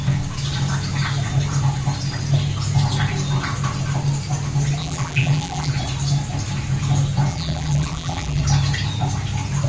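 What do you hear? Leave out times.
Small fish sizzling in hot oil in an aluminium kadhai, a steady frying hiss.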